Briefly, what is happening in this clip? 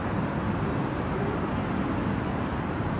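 Steady city traffic noise: an even, continuous rumble and hiss with no distinct events.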